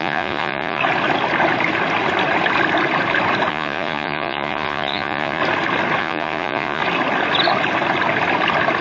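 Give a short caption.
Gentle flowing water trickling and babbling steadily over stones in a small stream.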